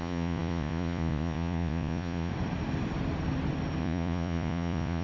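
Steady, loud low drone of ferry engines with a rushing noise over it and a thin, steady high whine.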